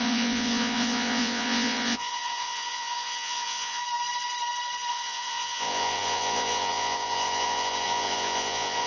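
Tornador Black air-powered cleaning gun blasting compressed air and tap water into carpet: a loud hiss with a steady whirring hum that cuts off abruptly about one and a half seconds in, leaving a quieter hiss with a high, steady whine. About five and a half seconds in, a low motor hum starts up alongside: the air compressor switching on.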